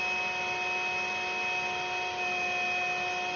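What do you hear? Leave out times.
Bee vacuum running steadily: a motor whine with several steady tones over a rush of air.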